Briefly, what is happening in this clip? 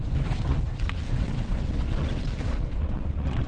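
Wind buffeting a GoPro Hero 11 Black's microphone while riding a mountain bike at speed, a steady heavy low rumble.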